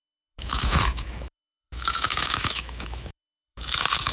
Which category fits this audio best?
Sound effects > Human sounds and actions